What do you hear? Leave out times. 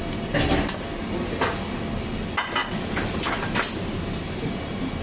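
Commercial kitchen clatter: metal utensils and dishes clinking and knocking at irregular moments over a steady background hum of ventilation.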